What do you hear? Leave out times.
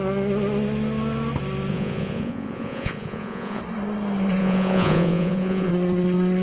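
World Rally cars' 1.6-litre turbocharged four-cylinder engines, an M-Sport Ford Fiesta RS WRC among them, revving hard past at speed. The engine pitch repeatedly climbs and drops through gear changes, with a few sharp cracks.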